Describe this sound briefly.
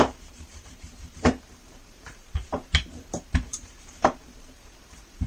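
Wooden rolling pin rolling out pastry dough on a stone worktop: irregular light knocks and clicks as the pin and hands meet the counter.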